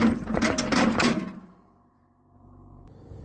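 Quick metal clicks and knocks from a Toro TimeCutter mower's front deck-hanger bar and its washer being pushed out of the bracket. The knocking stops a little under one and a half seconds in, leaving a faint hum.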